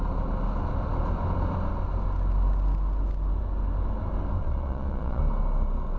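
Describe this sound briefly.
Scania CityWide Euro 6 city bus with a ZF automatic gearbox, heard from inside the passenger cabin while driving: a steady low engine and road rumble, with the engine note rising and falling several times.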